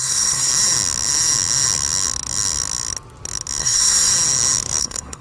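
Daiwa conventional fishing reel's drag buzzing as a hooked fish pulls line off against a light drag setting. It cuts out briefly about two and a half seconds in and stutters to a stop near the end.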